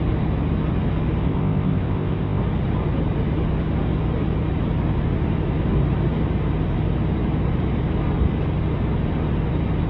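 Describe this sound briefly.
Airbus A319 cabin noise in flight: the steady drone of the engines and rushing air, with a constant low hum underneath.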